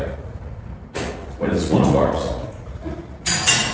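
Metal ammo can's latched lid being snapped open, with one sharp metallic clack about three and a half seconds in.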